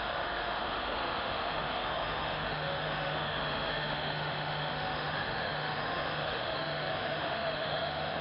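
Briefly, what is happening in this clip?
Tractor engine and tractor-drawn carrot harvester running in the field: a steady engine hum under continuous machinery noise.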